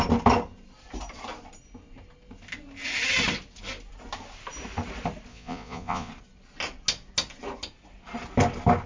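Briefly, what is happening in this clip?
Irregular knocks, clicks and clatter of metal rail fittings being handled and fixed to a tiled wall.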